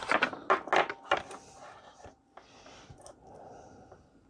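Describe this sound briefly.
Cylindrical lithium-ion cells clattering as one is picked out of a cardboard box of loose cells and put in place for testing.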